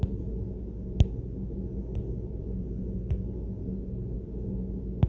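Fingertip taps on a smartphone touchscreen: five short, sharp clicks at uneven intervals, the loudest about a second in, over a low steady hum.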